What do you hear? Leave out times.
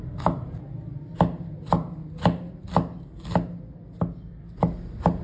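Kitchen knife slicing a red onion on a wooden cutting board.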